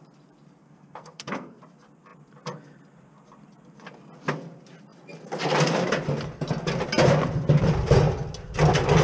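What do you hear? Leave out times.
Scattered light knocks and clicks as scrap is handled around a stainless steel gas grill.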